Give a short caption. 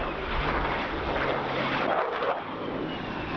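Military jet flybys: the steady roar of an F-35's turbofan engine, with a high whine that wavers in pitch.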